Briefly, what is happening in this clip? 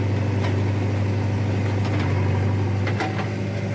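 JCB backhoe loader's diesel engine running steadily while the backhoe digs and loads soil, with a few short knocks from the bucket and boom.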